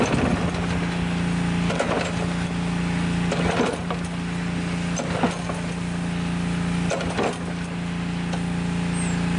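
Pull-cord recoil starter of a Craftsman push mower's small engine yanked five times, about once every two seconds, each pull a short rasping rush, with the engine not catching on its vapor-only fuel feed. A steady low hum runs underneath.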